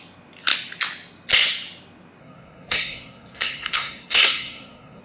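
American Rifle Company Coup de Grace bolt action worked hard by hand: about eight sharp metallic clacks in two rounds, each round ending in a heavier clack as the bolt is slammed home. The bolt is run as hard as possible to check that the light 6-ounce trigger does not slam-fire.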